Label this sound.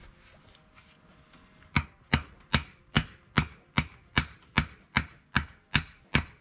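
hammer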